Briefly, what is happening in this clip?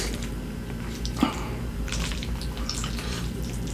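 Wet mouth sounds of someone chewing creamy fettuccine alfredo.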